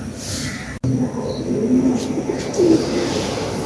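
A bird calling in several short, low notes over a soft room hiss, after a brief dropout in the sound about a second in.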